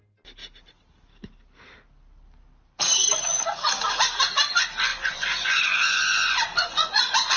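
Loud, shrill laughing and shrieking from a person, starting suddenly about two and a half seconds in.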